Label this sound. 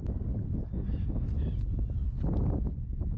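wind noise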